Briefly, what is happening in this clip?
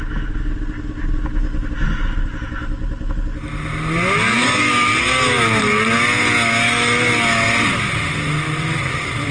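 Polaris IQ snowmobile engine held at high revs with a steady high whine that wavers slightly.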